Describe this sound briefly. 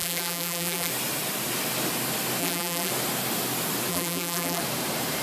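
SOLUPACK bag-filling and sealing machine running in a loud, steady hiss.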